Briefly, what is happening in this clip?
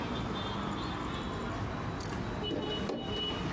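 Street traffic noise: motor vehicles running steadily.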